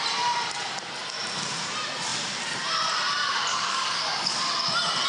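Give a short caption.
Volleyball rally in a gymnasium: a few sharp hits of hands and forearms on the ball as it is served, set and dug, over players and spectators calling out in the echoing hall.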